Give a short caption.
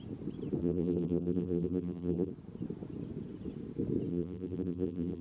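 Wind gusting on the microphone in low rumbles that swell and fade.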